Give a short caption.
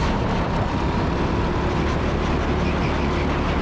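Go-kart engine running at high revs at full speed, with wind rushing over the onboard microphone.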